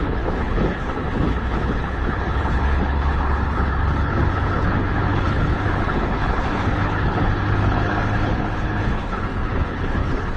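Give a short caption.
A Honda Titan 125's single-cylinder four-stroke engine running steadily at highway cruising speed, heard from the rider's seat along with wind and tyre noise.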